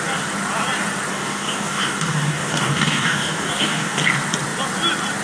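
Distant shouts of footballers and a few sharp knocks of the ball being struck, about three seconds in and again near four seconds, over a steady low hum.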